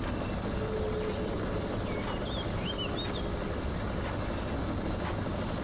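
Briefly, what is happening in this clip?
Steady low rumble of background ambience.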